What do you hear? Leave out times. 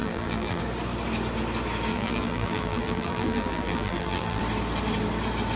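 Tractor engine and its tractor-mounted single-row silage chopper running steadily while chopping standing maize for silage, a constant even machine hum.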